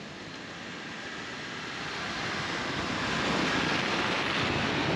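Two-door Ford Bronco driving through deep snow on aired-down tires, engine and tires churning the snow, growing louder as it comes closer over the first four seconds.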